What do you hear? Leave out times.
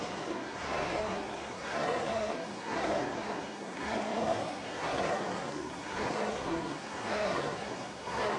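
PET bottle recycling and washing line machinery running.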